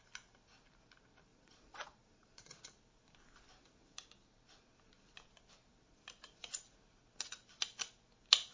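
Scattered light clicks and knocks as thin wooden frame strips are handled on a table and a Phillips screwdriver backs a small screw out of one strip. The sharpest click comes about eight and a half seconds in.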